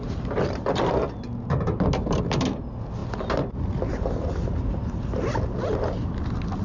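Zipper on a fabric tackle pouch being pulled open in a series of short, irregular rasps, with the cloth rustling as it is handled. A steady low rumble runs underneath.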